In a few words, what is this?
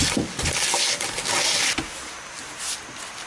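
paper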